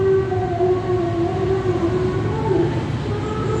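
A steady machine drone: a low rumble under a hum whose pitch wavers slightly, with a fainter higher tone coming in partway through.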